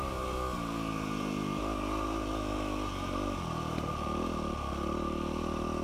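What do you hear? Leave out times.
Yamaha WR450F four-stroke single-cylinder dirt bike engine under way on a trail ride, its revs climbing and dropping back over and over as the throttle is worked.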